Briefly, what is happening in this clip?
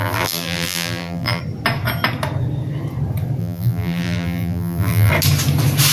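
Rotary pizza cutter rolling through thin rolled dough onto a stone countertop: a few short scraping strokes and sharp clicks as the metal wheel meets the stone, over a low steady hum.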